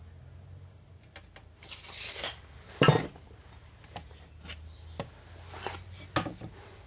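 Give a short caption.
Irregular knocks, clicks and rubbing from handling a steel tape measure, a length of softwood timber and a spirit level on a workbench.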